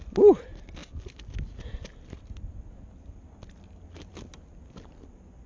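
A short vocal grunt about half a second in, then scattered light knocks and taps as a rainbow trout is landed in a landing net beside a kayak.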